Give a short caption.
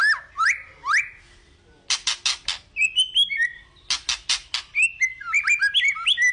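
White-rumped shama (murai batu) singing in an agitated 'kretekan' display. Trains of fast, dry rattling clicks alternate with short rising whistled notes and bursts of rapid warbling.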